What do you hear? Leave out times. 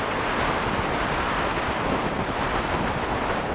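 Wind noise on the microphone of a moving motorcycle, a steady rush, with the bike's engine and road noise underneath.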